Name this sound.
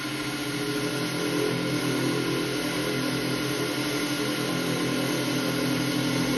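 lathe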